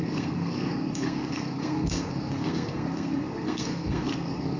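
A few scattered light clicks and knocks, the loudest about two seconds in, over a steady low hum: small objects being handled.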